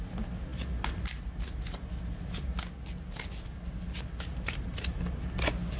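A deck of tarot cards being shuffled by hand: a run of quick, irregular card clicks and slaps.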